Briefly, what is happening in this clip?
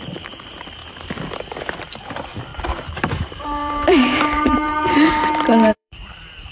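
Horse's hooves clip-clopping at a walk on artificial turf, soft irregular steps.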